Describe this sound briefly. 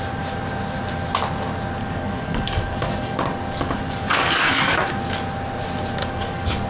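Gloved hands handling a plastic bottle and measuring jug: a few sharp clicks and knocks.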